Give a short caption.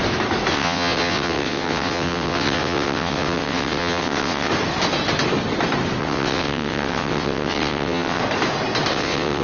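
Double-stack intermodal container cars of a Canadian Pacific freight train rolling past. There is a steady rumble of wheels on rail with frequent clicks and clatter as the wheels cross rail joints.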